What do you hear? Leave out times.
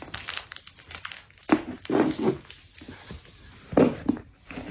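Fine crinkling and rustling as an English bull terrier puppy mouths and paws at a plush toy.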